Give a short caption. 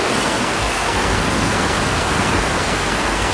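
Steady rain falling.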